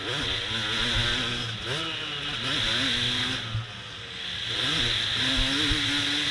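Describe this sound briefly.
Dirt bike engine revving hard and easing off as it is ridden around a motocross track. The pitch climbs through repeated bursts of acceleration.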